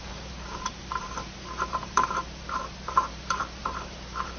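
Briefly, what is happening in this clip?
Brass piston assemblies being screwed by hand into a refrigerant charging manifold body.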